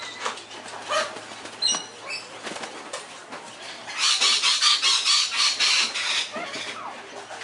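Long-billed corella flapping its wings while perched on a hand: softer scattered flutters, then a run of rapid wingbeats lasting about two seconds from the middle.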